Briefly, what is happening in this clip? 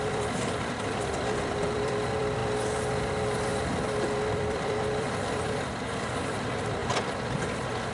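Scania truck's engine running to drive its timber crane, with a steady hydraulic whine that comes and goes as the crane moves, while the grapple unloads split firewood.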